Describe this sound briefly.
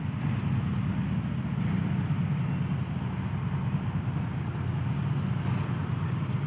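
Pakistan Railways GEU-40 diesel-electric locomotive pulling a passenger train out of the station and passing close by, its diesel engine running loudly and steadily.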